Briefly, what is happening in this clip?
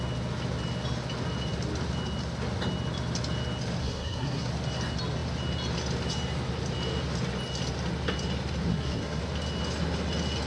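A heavy diesel machine's engine running with its reversing alarm beeping in a steady, evenly spaced series.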